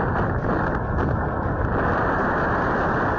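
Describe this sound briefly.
Tornado wind rushing past a porch doorbell camera, a steady dense noise buffeting its microphone and heard dull through the camera's narrow audio.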